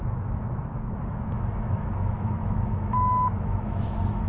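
Steady low rumble of distant diesel freight locomotives, with a single short high beep about two and a half seconds in.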